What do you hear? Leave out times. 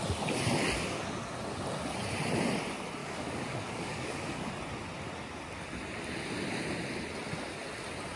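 Small sea waves breaking and washing up a sandy beach.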